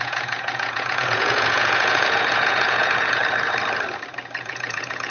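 Vintage 1970s Sears Kenmore sewing machine stitching: motor humming and needle mechanism running steadily. It speeds up about a second in and slows toward the end. It runs really smooth, freshly oiled and on a new lug-type motor belt.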